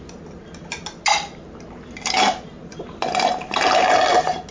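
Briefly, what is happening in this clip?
Drinking ice water through a plastic straw: a few short sharp sips and clinks.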